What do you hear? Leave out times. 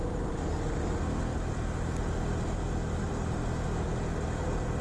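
KTM 390 Adventure's single-cylinder engine running steadily at road speed on a dirt road, with heavy wind and tyre noise.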